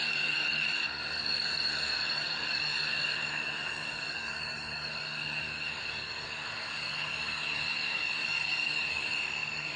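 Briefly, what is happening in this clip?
F-16 fighter jets taxiing with their turbofan engines at idle, a steady high-pitched whine over a broad rushing noise.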